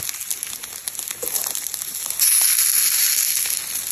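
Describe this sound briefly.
Food sizzling over a charcoal grill.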